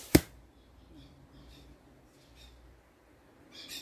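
An arrow from a traditional bow swishes in and strikes hard about a third of a second in, a single sharp hit. It misses the water-bottle-cap targets and ends up in the leaf litter beside them.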